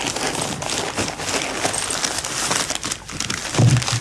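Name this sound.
paper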